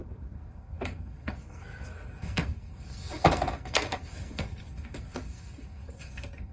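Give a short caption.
Small clicks, taps and knocks of bolts being fitted by hand into an air compressor's fan shroud.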